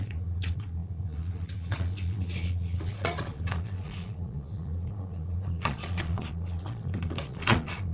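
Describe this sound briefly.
Large kitchen knife cutting raw whole chickens on a wooden cutting board: scattered knocks and scrapes of the blade against the board.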